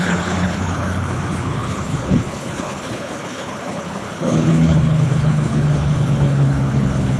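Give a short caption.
Loaded log truck's diesel engine pulling away and working up through the gears.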